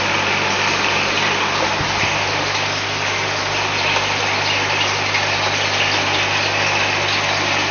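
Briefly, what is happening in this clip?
Aquarium filter pump running steadily: water splashing and trickling over a low, even electric hum.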